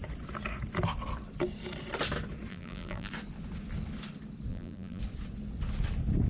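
Insects shrilling in a steady high drone, with scattered soft clicks and taps. A low rumble of wind on the microphone comes in near the end.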